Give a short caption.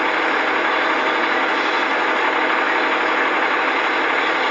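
Steady engine drone: many held tones over a hiss, at an even pitch and level throughout.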